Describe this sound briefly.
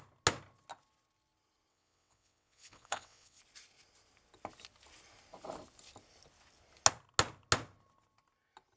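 Hammer striking a steel punch to drive a worn, press-fit wheel bearing out of the heated rear bearing housing of a 2001 Polaris Sportsman 500. Sharp metal strikes come in short runs of three or four, with pauses between.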